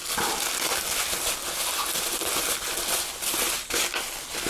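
Clear plastic wrapping crinkling and rustling as a foam wing is unwrapped and pulled out of it, in irregular sharp crackles.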